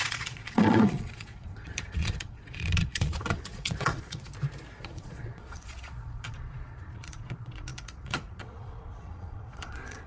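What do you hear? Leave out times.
Handling noise from fitting heavy battery cables to a terminal: irregular clicks, rattles and rustles of cable lugs, plastic terminal boots and the cable against the battery box.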